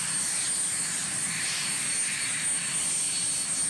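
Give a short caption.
Cessna A-37 Dragonfly's twin General Electric J85 turbojets running as the jet taxis: a steady high whine over a rushing noise.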